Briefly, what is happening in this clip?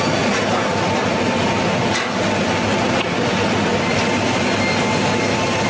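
Sawmill saw line running as logs are fed through: a steady, dense mechanical noise with a faint ringing tone.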